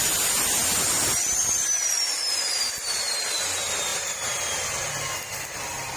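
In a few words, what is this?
chop saw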